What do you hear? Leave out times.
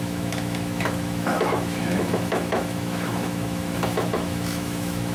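Hand tools and bolts clinking and clicking on a bare Ford 302 V8 engine block while the oil pump pickup bracket is fitted.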